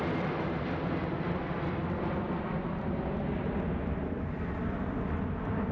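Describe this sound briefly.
Boeing 747-400 climbing out after takeoff, its four jet engines at climb power making a loud, steady rumble. Slowly sweeping tones rise and fall through the noise as the jet passes and moves away.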